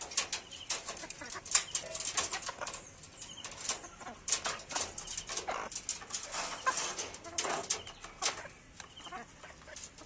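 Chickens pecking at a mango on a wire-mesh cage floor: quick, irregular sharp taps of their beaks, with a few short clucks.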